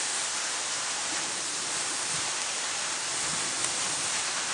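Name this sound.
waterfall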